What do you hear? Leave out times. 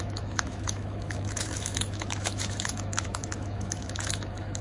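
Crinkly snack wrapper handled in the hand, giving irregular crackles, over a steady low hum.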